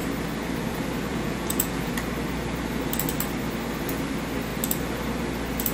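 Computer mouse clicking a handful of times, several in quick pairs as video files are double-clicked open, over a steady low hum.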